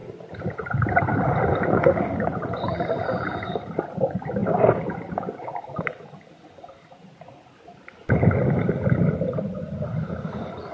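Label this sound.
scuba bubbles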